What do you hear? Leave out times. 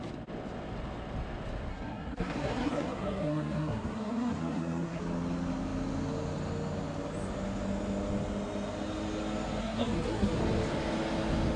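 HIAB loader crane in use on a Volvo FE 320 truck: the engine runs at raised revs to drive the crane's hydraulic pump, and the whine steps up and down in pitch as the boom swings and lowers a bulk bag.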